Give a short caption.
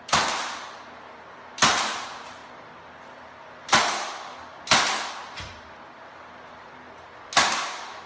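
Senco cordless 18-gauge brad nailer firing brads into wooden window trim.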